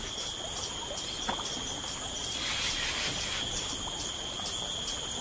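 Insects trilling in a steady high-pitched tone, with a fainter, higher pulsing chirp above it.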